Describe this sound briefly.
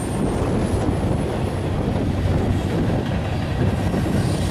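Norfolk Southern manifest freight train passing close by.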